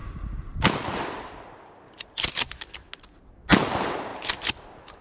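Two blasts from a 12-gauge shotgun about three seconds apart, each ringing out and fading. A quick run of sharp clicks follows each shot.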